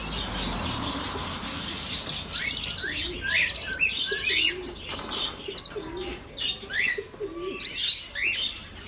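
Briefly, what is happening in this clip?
A caged kakariki parakeet chirping in quick, short calls again and again.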